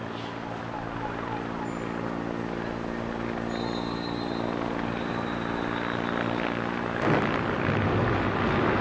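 A helicopter overhead, its rotor giving a steady drone that slowly grows louder. The drone stops abruptly about three-quarters of the way in, and a louder, rough rushing noise takes over.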